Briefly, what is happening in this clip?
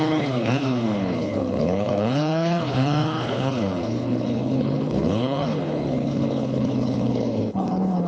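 Muffler-modded Stihl chainsaw.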